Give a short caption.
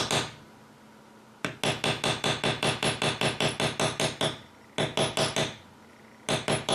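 Rapid, even tapping of a mallet on a metal leather stamping tool as it is walked along the outline of a carved design in leather.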